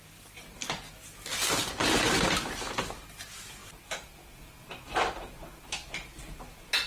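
Handling noises of a plastic aquarium sump pump being fitted back into a sump cabinet: scattered clicks and knocks, with a longer, louder rustle about one and a half seconds in.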